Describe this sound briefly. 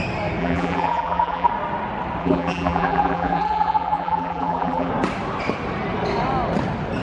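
Doubles badminton rally in a large hall: sharp racket strikes on the shuttlecock at irregular intervals, with shoes squeaking on the court surface and the sounds echoing.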